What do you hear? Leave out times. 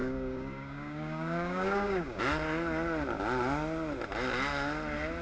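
Jet ski engine revving.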